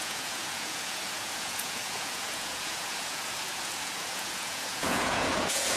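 Steady rain falling on a wet flat rooftop, an even hiss. About five seconds in it switches to louder city street traffic, with a sharp burst of hiss just after.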